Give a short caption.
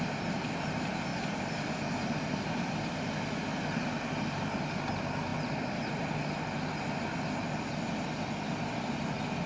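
JCB 3DX backhoe loader's diesel engine running steadily under load while the backhoe arm works.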